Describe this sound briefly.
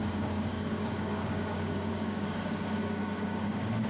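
Pushback tug's engine working steadily under load as it pushes the airliner back by its nose gear.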